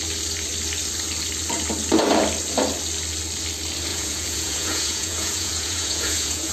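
Freshly washed gobindobhog rice sizzling steadily in hot ghee and mustard oil in a wok, the wet grains spitting in the fat, with a brief louder stirring or scraping about two seconds in.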